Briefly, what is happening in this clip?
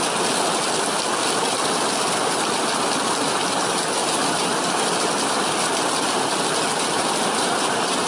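Small waterfall rushing steadily over rocks, a dense even splashing noise.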